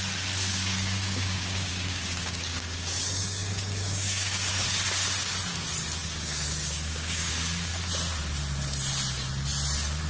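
Sweetened batter sizzling steadily in a hot, lightly oiled kadai as it is spread by hand into a thin gola ruti pancake.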